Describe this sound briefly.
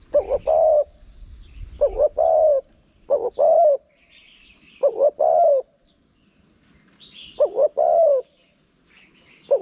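Spotted dove cooing.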